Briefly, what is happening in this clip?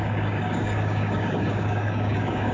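Cessna 185 floatplane's piston engine and propeller droning steadily, heard inside the cockpit on approach to a water landing.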